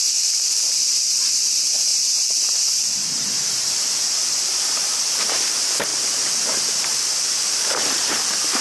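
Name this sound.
insects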